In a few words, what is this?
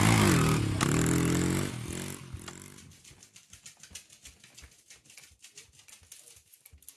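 dog claws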